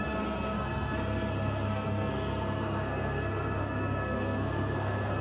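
Helicopter heard from on board: a steady low rotor and engine drone with a constant high turbine whine over it.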